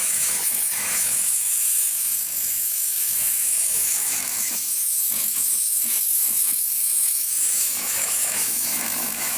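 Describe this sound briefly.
Pressure washer lance spraying a tractor's rear wheel and tyre: a steady, loud hiss of high-pressure water striking rubber and steel.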